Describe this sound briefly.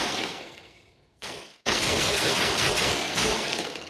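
Rapid fire from a .45-calibre 1911 pistol, the shots running together into one loud continuous blast.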